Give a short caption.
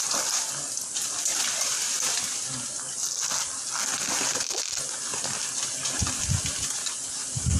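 Rustling, crackling handling noise as hands press and work a wild giant honeybee comb among the branches.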